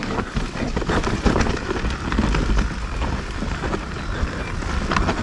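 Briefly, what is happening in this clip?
Mountain bike riding fast down a rough trail: the tyres run with a steady rumble, and the bike knocks and rattles over the bumps.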